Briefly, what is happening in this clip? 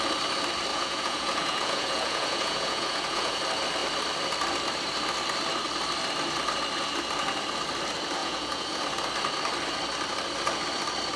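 Electric blender motor switching on abruptly and running steadily with a high whine, blending a banana and peanut-butter mixture with sliced almonds.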